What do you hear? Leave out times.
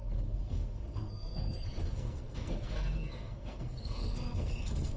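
Queensland Rail EMU electric train running, heard from inside the carriage: a steady low rumble throughout.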